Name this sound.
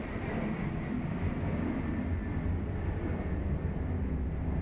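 machine noise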